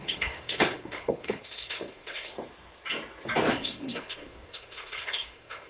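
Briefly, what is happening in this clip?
Shredded-potato pancake frying in oil in a nonstick pan.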